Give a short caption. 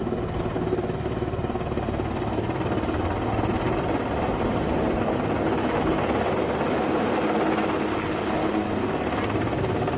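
Super Puma twin-turbine military helicopter flying low overhead.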